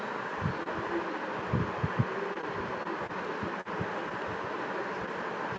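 Steady background hiss from an open call microphone, with a few soft low thumps about one and two seconds in.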